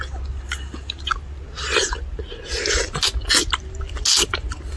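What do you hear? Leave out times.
A person eating kiwi fruit: soft chewing and wet mouth noises with scattered sharp clicks.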